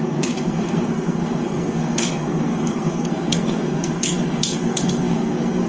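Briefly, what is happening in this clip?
Sharp metallic clicks and taps of a tool and fingers on a water-line hose fitting.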